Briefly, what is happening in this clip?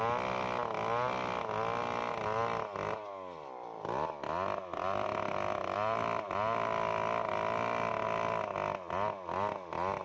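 Stihl 070 two-stroke chainsaw ripping a Kenanga log lengthwise with an Oregon crosscut chain re-filed for ripping. The engine is revved up and down over and over.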